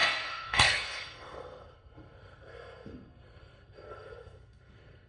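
Two loud metal clanks about half a second apart as a loaded barbell is picked up off the floor, with the iron plates ringing briefly after. Heavy breathing follows.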